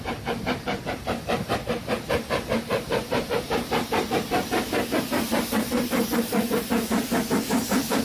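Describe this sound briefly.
Narrow-gauge steam locomotive working up a gradient into the station with its train, its exhaust chuffing in a steady rhythm with steam hiss, growing louder as it draws near and runs alongside.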